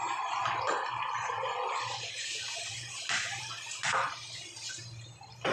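Food sizzling in a wok, the hiss dying down about two seconds in, then a spatula stirring and knocking against the pan three times.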